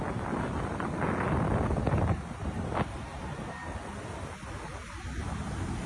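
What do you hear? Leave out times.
Busy city street traffic: cars passing close by, with wind buffeting the microphone.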